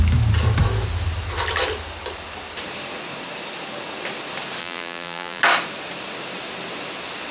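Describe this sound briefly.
Pot of motsunabe soup boiling, a steady bubbling hiss, as metal tongs and a ladle clink against the bowl and the pot rim.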